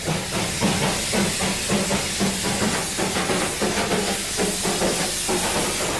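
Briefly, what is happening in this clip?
Darjeeling Himalayan Railway narrow-gauge steam locomotive hissing loudly with escaping steam.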